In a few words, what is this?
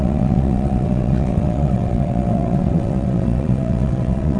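train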